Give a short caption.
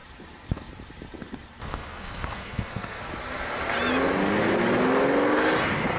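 A Nissan Patrol 4WD pulling away and accelerating along a street, with road and wind noise. After a quiet start with a few clicks.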